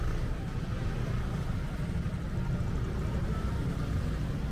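Busy street ambience: a steady low rumble with faint voices of passers-by.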